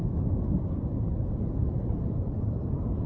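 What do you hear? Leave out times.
Steady low roar of a tornado and its strong winds, a dense rumbling noise with no let-up.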